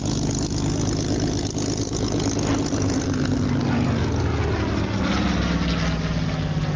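Yak-3UTI fighter's piston engine and propeller running loud at display power on a pass, its note dropping in pitch about halfway through as the aircraft goes by.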